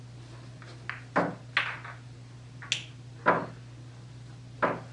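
Pool balls knocking as they are set out on the table by hand: six or seven sharp, irregularly spaced clacks, with a steady low hum underneath.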